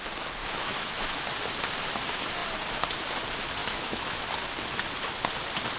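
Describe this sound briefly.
Heavy rain falling steadily.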